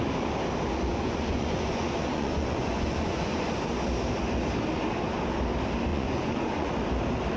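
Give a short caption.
N700A Shinkansen train pulling out of the platform, its cars running past with a loud, steady rumble of wheels and running gear.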